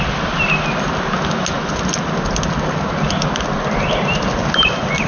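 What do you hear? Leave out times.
Small songbirds giving short chirps and slurred call notes, with scattered sharp clicks and taps close to the microphone.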